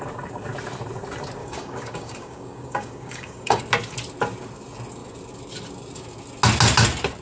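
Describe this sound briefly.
Wooden spoon stirring cow trotters in a stainless-steel pot of liquid, knocking against the metal pot: scattered light clicks.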